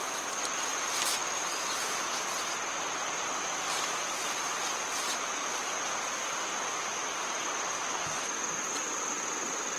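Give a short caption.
Insects calling in one unbroken, steady high-pitched drone, over a constant background hiss.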